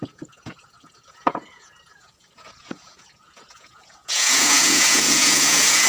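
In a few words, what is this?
circular saw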